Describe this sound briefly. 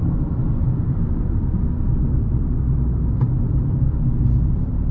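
Fiat 500's engine and tyre noise heard inside the cabin while driving at speed.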